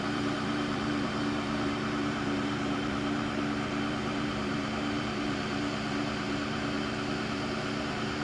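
Engine lathe running steadily under power, its insert tool taking an interrupted facing cut across a metal raised-face flange broken by a bolt circle. A steady drone with a low hum throughout.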